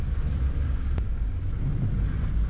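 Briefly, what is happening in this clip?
Steady low rumble of a car's engine and tyres on a wet, slushy street, heard from inside the cabin.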